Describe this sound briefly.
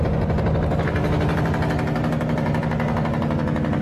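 Heavy diesel truck engine brakes (Jake brakes) played one after another for comparison. The first runs with a pitch falling as the engine winds down.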